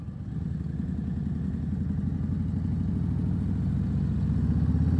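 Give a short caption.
Harley-Davidson V-twin motorcycle engine under hard acceleration.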